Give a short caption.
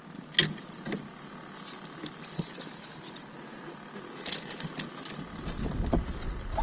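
Fishing gear being handled on a plastic kayak: scattered clicks and knocks of rod and landing-net handle against the hull.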